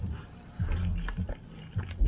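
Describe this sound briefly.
Close-up chewing of a mouthful of cheese-covered animal-style fries, soft wet mouth sounds with small irregular clicks.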